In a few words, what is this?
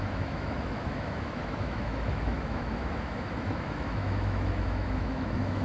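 ambient noise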